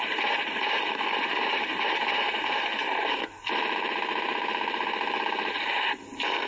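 Sustained rapid machine-gun fire from a war film soundtrack, heard thin and tinny through a computer speaker. It breaks off briefly about three seconds in and again near the end.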